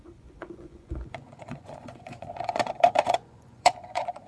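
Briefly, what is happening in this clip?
A hand screwdriver turning screws out of the Rigol DS1054Z oscilloscope's plastic back cover: small clicks and quick ticking as the screws turn, with a few sharper clicks.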